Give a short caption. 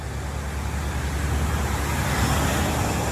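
A large vehicle's engine running with a steady low hum that starts abruptly.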